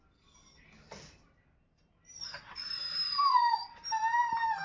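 A dog shut in a wire crate whining: a long, high whine starting about two seconds in that slides slowly down in pitch. The whining is a protest at being kept in the crate.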